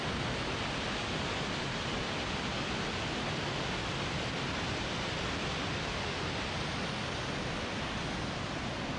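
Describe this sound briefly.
Waterfall pouring into a rock gorge: a steady, even rush of falling water.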